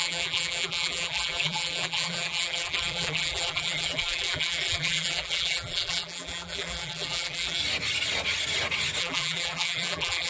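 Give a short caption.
An A88 steel golok blade is stroked fast back and forth on a Yudistira Pacitan natural whetstone, making a steady gritty rasping grind.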